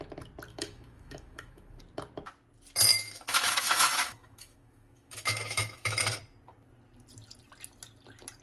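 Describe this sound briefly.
Making an iced drink with glassware: clinks of glass and a stirrer in a glass carafe, ice cubes rattling in a drinking glass, and liquid poured over ice. It comes in a few separate bursts.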